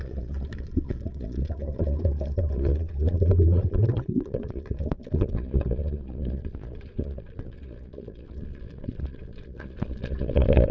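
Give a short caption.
Muffled water sloshing and gurgling, heard through a camera underwater, with scattered small clicks and knocks. The sound swells and fades unevenly.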